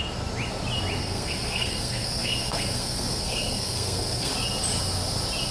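Steady high insect buzzing that comes in about half a second in, with short chirps repeating about every second and a quick run of six falling notes near the start. There is a single sharp click about two and a half seconds in.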